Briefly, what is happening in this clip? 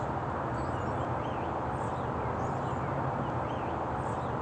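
Outdoor ambience.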